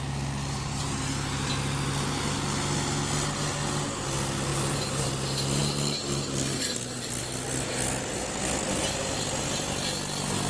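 Mahindra 575 tractor diesel engines running as the tractors drive by close, the nearest one loud and steady, its pitch shifting slightly about six and a half seconds in.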